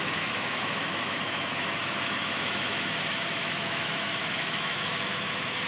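Steady low mechanical hum over an even hiss, unchanging throughout, with no distinct events.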